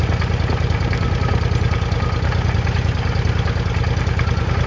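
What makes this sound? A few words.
engine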